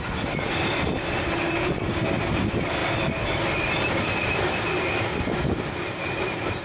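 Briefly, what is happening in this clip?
A long narrow-gauge freight train of lidded concentrate wagons rolling steadily past close by. Its steel wheels rumble and click over the rail joints, with a drawn-out squeal over the top.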